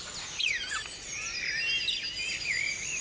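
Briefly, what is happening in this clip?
A group of budgerigars chirping and warbling, many short calls overlapping.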